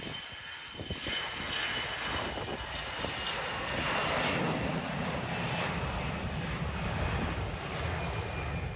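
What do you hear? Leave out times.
Jet airliner taking off: engine noise builds to full takeoff thrust as it rolls down the runway and lifts off, with a steady high engine whine over the roar.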